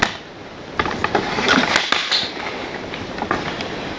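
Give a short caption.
Camera handling noise: scattered clicks, knocks and rustles as the camera is picked up and moved about.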